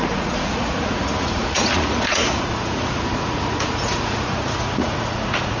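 Interior door knob and latch clicking as a wooden RV door is opened: two sharp clicks about half a second apart, then a lighter knock or tick later on.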